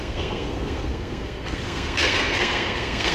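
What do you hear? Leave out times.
Ice hockey play on a rink: steady rumble and scraping of skate blades on the ice.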